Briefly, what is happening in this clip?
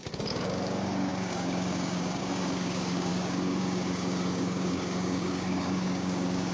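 Troy-Bilt 21-inch push mower's Honda engine running steadily while cutting tall brome grass.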